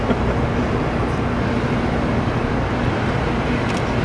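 Steady rushing of helium gas venting from the quench vent of a 4.7 T Varian vertical-bore magnet, the liquid helium boiling off after the magnet has quenched, with a low steady hum underneath.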